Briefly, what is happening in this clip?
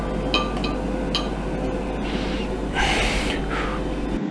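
Low steady hum of a jet's cabin in flight, with short breaths and a few light clicks and knocks.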